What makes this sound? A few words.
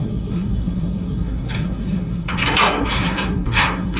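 ratchet wrench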